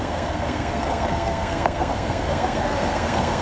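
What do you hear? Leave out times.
British Rail Class 37 diesel locomotive.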